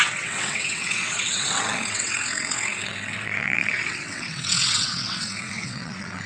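A steady low engine hum runs under a constant hiss of surf and wind, with one sharp click about half a second in.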